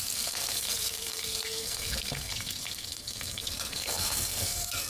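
Sliced red onions, curry leaves and spices hitting hot cooking oil in a metal wok, bursting at once into a loud sizzle that keeps going as they sauté. A metal spatula stirs them, scraping and clicking against the wok.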